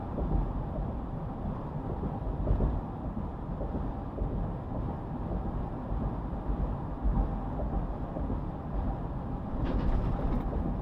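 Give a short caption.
Car driving at road speed, heard from inside the cabin: a steady low rumble of tyres and engine.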